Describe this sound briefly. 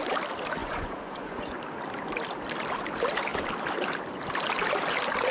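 River water rushing and splashing, with irregular swells of splashing.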